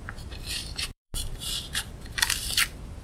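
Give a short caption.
Pink plastic candy-shaped eyeshadow compact clicking faintly a few times.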